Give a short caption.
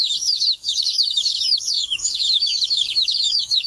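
A brood of days-old chicks peeping without pause, many high-pitched chirps overlapping at once.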